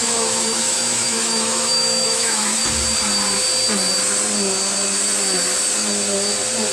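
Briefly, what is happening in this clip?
Upright bagless vacuum cleaner running continuously as it is pushed over a rug: a steady motor whine, with the lower hum wavering slightly in pitch as the head moves.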